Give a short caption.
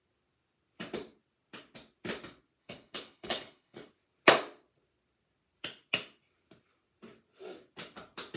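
A short rustle ending in a sharp click.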